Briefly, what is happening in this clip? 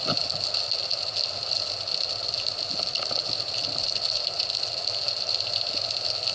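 Underwater ambience heard through a camera's waterproof housing: a steady high hiss sprinkled with dense, fine crackling ticks.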